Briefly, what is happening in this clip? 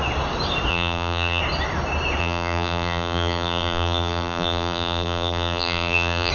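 Outdoor ambience: small birds chirping over and over against a steady background hiss.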